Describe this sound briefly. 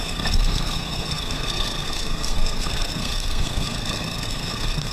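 Engine of a two-wheel-drive off-road motorcycle running at a steady, even speed while riding over rough ground.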